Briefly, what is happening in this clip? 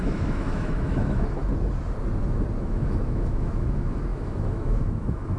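Steady road and engine rumble of a car driving through city streets, heard from inside the cabin, broken by a few sudden brief dropouts.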